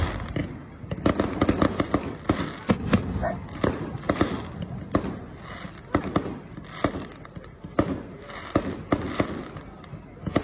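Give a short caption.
Fireworks display.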